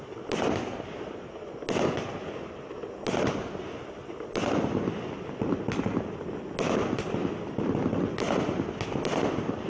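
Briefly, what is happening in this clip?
A multi-shot aerial firework cake firing shot after shot.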